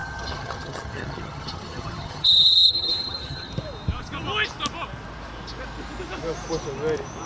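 Referee's whistle, one short shrill blast of about half a second, about two seconds in, signalling that the free kick may be taken.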